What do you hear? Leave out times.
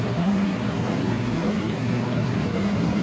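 A small motor running: a steady low hum with an even hiss over it.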